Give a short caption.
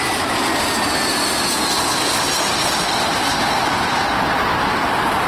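Jet engines of a landing twin-engine airliner, a Boeing 777, passing low overhead.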